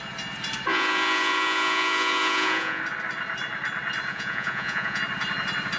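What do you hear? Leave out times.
Diesel locomotive horn sounding three blasts, the first two long and the last shorter, over the steady rumble of a diesel engine, with rapid clicking between the blasts.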